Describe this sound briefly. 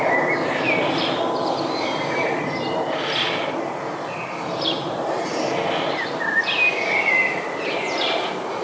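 Birds chirping in short, repeated calls, some falling in pitch, over a steady low background noise.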